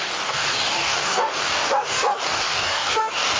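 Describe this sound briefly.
Steady rush of shallow ocean surf and water splashing as dogs run through the waves.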